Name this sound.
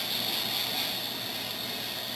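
CNC router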